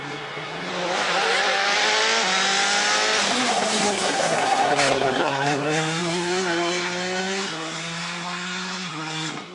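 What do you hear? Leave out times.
Rally car engines at full throttle, their pitch climbing and dropping again and again through gear changes and lifts.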